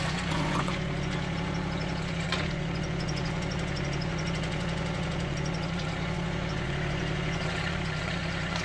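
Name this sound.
mini excavator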